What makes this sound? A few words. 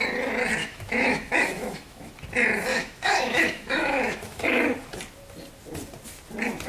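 puppy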